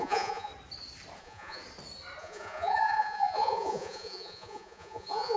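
Puppy whining and yelping in drawn-out, falling cries: one at the start, a longer one around two and a half seconds in, and another near the end. The cries fit a puppy straining on its leash, held back from its littermate's tug.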